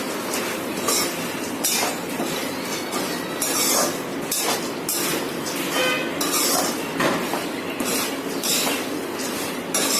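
Perforated metal ladle scraping and clinking against a metal kadai as boondi is stirred and roasted in oil, in repeated strokes about one and a half times a second.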